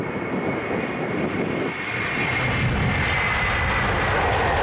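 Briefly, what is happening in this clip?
The twin GE CF6-80E1 turbofans of a KLM Airbus A330-300 at takeoff power as it rolls down the runway and past.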